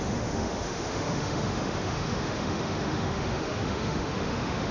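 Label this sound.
stream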